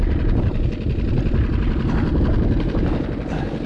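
Small outboard motor running under way, with heavy wind rumble on the microphone and water splashing against the inflatable boat's hull in a choppy sea.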